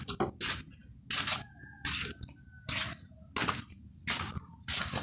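Footsteps: a regular scuffing crunch about every three-quarters of a second, at walking pace, on a gritty floor.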